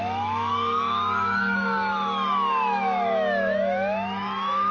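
Sirens of two fire engines wailing, each rising and falling slowly, about two seconds each way, overlapping out of step.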